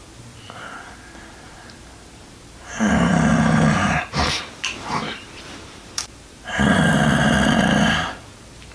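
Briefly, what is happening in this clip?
A man snoring.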